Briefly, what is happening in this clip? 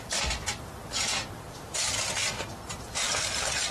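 A sheet of foil crinkling in irregular bursts as it is crumpled and pressed down over a chunk of dry ice on top of dried beans in a plastic bucket.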